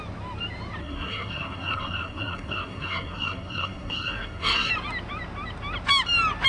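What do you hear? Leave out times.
A flock of birds calling.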